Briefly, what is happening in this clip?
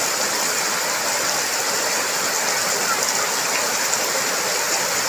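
Fast shallow stream rushing and churning over boulders: a steady rush of white water.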